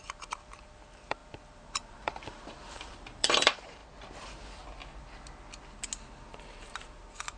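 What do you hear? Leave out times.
Light metallic clicks and taps of small screws, a screwdriver and the aluminium ignition trigger housing being handled while its mounting screws are fitted.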